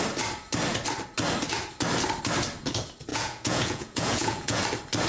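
Plunger-style manual food chopper pushed down again and again, its blades chopping onion against the cutting board with about ten sharp, evenly spaced strokes, a bit under two a second.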